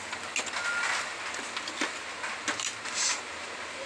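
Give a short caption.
Scattered sharp clicks and light knocks of a TV power-supply circuit board being handled and lifted against the TV's metal chassis.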